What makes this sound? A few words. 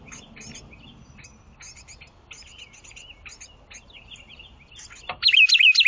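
wren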